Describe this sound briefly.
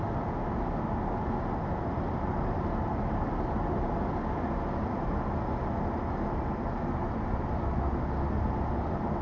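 Car driving at highway speed: steady tyre and road noise.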